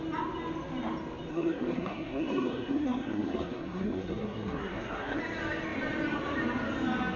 Title: 201811302220 JR Kyoto Station Kosei Line Platform
Date: 201811302220
Recorder: Zoom F1
Microphone: Roland CS-10EM
Location: Kyoto, Kyoto, Japan
GPS: 34.985487, 135.759484
Content: binaural trains platform people coughing noise alarm approaching kyoto japan japanese warning station night